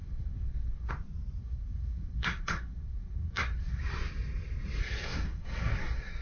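Four sharp clicks from the buttons of an Eton Zoneguard weather radio being pressed, the last three close together, then a scraping rustle of the radio being handled, over a steady low hum.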